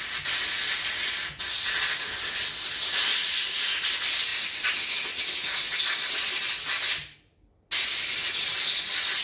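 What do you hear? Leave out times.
Compressed-air blow gun blasting out the inside of a steering box ball screw nut to dry off brake cleaner.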